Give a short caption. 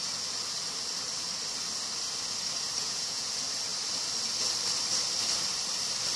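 Combine harvester cutting oilseed rape, its engine and threshing drum making a steady rushing hiss. The sound grows steadily louder as the machine approaches.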